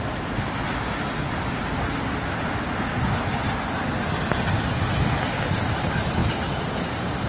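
Sentosa Express monorail train running past on its elevated track, a steady rumbling noise that grows louder about three seconds in.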